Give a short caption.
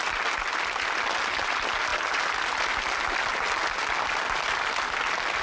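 Studio audience applauding.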